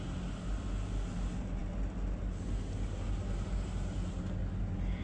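Walk-in cooler's refrigeration unit running, its evaporator fans blowing cold air. The sound is a steady low hum over an even rush of air while the box pulls down toward just above freezing.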